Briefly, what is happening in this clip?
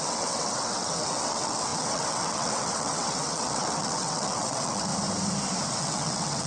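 Road traffic going by: a steady noise of passing vehicles.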